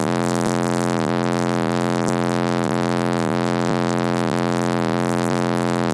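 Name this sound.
car subwoofer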